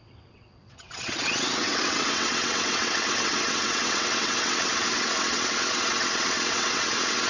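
Two-stroke string trimmer engine spun over by an electric drill with a starter bit, catching about a second in and running at a steady high speed, then dropping to a lower speed near the end.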